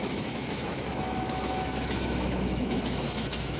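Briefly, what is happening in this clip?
A long-distance passenger train's wheels rumbling past and fading out.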